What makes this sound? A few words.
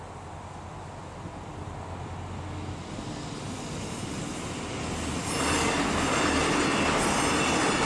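train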